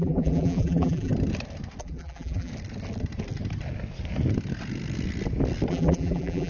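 Bicycle rolling along a trail, its rear freewheel ticking in quick runs of clicks while coasting, over heavy wind rumble on the microphone.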